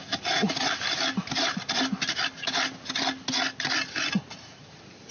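Metal digging blade scraping and chipping into a hard sandy earth bank: a run of rough rasping strokes, several a second, that stops about four seconds in.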